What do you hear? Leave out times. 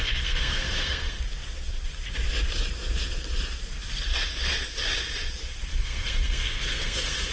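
Wind buffeting a fast-moving action camera's microphone as a steady low rumble.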